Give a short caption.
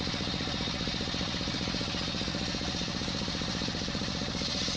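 Stationary single-cylinder diesel engine running steadily under load, belt-driving a circular saw bench that rips through coconut wood, with the blade's high cutting whine over the engine's running.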